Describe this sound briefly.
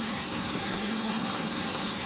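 Vermeer D80x100 horizontal directional drilling rig running steadily: its engine and hydraulics give a constant hum with several fixed tones and a high steady whine over the top.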